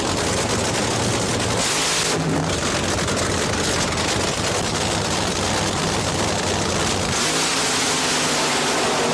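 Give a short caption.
Supercharged nitro-burning funny car V8 engines running hard: a loud, dense, unbroken engine racket.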